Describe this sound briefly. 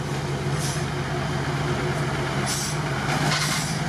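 Heavy off-road truck's engine running steadily as it drives through a muddy, water-filled rut.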